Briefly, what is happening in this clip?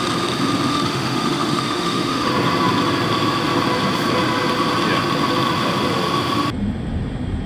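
Laboratory vacuum running steadily with a mechanical hum and hiss as it draws the oil up the test tube.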